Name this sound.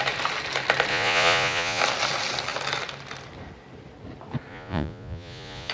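chickpeas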